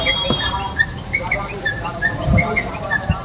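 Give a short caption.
A wooden stick stirring puffed rice in a tall steel pot.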